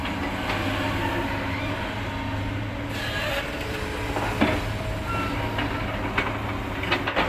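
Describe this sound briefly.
Excavator at work: its diesel engine runs steadily under drawn-out metallic whines and squeals that come and go, with a few sharp knocks scattered through.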